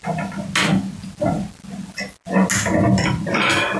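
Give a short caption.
Plastic K'nex rods and connectors clicking and rattling as hands work the model.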